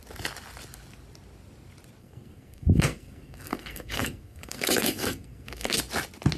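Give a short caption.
Hands squeezing, stretching and folding a large mass of glossy slime, making sticky crackles, pops and tearing sounds in irregular clusters.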